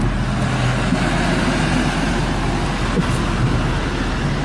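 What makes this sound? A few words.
vehicle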